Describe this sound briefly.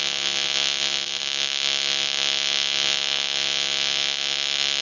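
AC TIG welding arc from a Miller Dynasty 210 on aluminium pipe, a steady loud buzz with hiss as a short bead is run.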